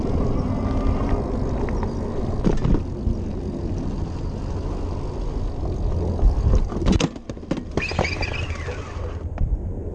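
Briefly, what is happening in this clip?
Super73 ZX electric bike being ridden: wind on the handlebar microphone and tyre rumble, with the electric motor's whine rising and falling in pitch.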